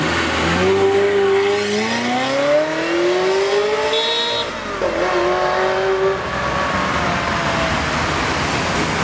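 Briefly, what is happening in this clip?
Lamborghini Gallardo LP570-4 Super Trofeo Stradale's V10 with a Larini aftermarket exhaust, accelerating hard away, its pitch climbing with quick upshifts.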